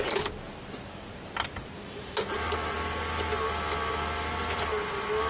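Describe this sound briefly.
Sharp VC381 VCR taking in a cassette: a quick run of clicks and plastic clatter as the cassette goes into the carriage.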